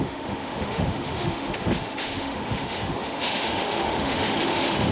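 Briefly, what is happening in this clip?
Sharp metal clinks and knocks from working over the open cooking chamber of an offset smoker.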